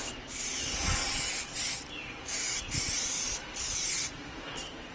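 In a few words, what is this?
spray can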